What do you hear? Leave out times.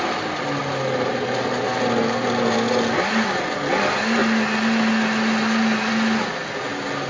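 High-speed countertop blender running loud, blending a jar of thick tamarind sauce. Its motor pitch shifts several times as the speed dial is turned.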